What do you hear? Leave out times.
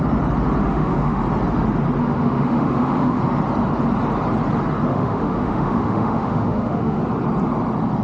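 Steady background road traffic: a continuous wash of car and truck noise that swells and eases slightly but never stops.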